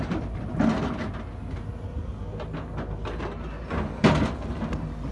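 Sumitomo hydraulic crawler excavator's diesel engine running steadily under load, with repeated clanks and knocks of rock and steel as it works stony ground; the loudest knock comes a little after three and a half seconds in, another about half a second in.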